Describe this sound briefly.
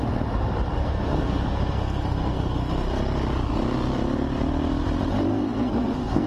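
Motocross dirt bike engine heard close up on board, revving hard and dropping back again and again as the rider accelerates and shifts around the track.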